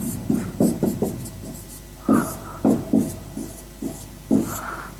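Marker pen writing on a whiteboard: faint, short strokes in irregular bursts with pauses between them.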